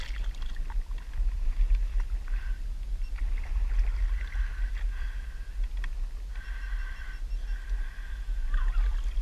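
A splash as a freshly released snook kicks away beside a kayak, then water moving along the hull with a steady low wind rumble on the microphone. From about halfway through, a faint, thin high squeak comes and goes in stretches of a second or two.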